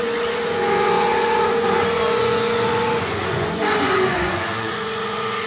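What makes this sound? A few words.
CNC router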